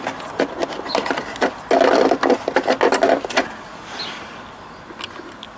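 Small metal clicks and rattles as a motorcycle battery's terminal bolt and cable lug are handled at the post, with a dense, loud clatter from about two seconds in that lasts over a second, then stops.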